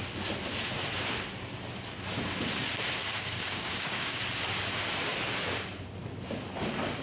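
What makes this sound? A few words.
plastic crates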